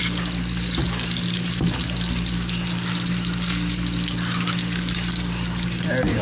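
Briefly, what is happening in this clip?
Two whole coated papio (young yellow spot trevally) frying in oil in a stainless steel pan, sizzling and crackling steadily over a low hum. A few sharp clinks of metal tongs against the pan.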